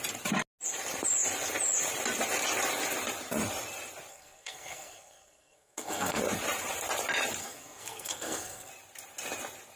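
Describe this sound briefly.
A spatula scraping and clacking against a wok as crabs and shrimp are stirred in a sizzling sauce and scooped onto a plate. The sound cuts out abruptly a few times.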